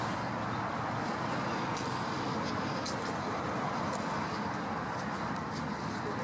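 Steady road traffic noise, an even rush with no single vehicle standing out, and a few faint clicks.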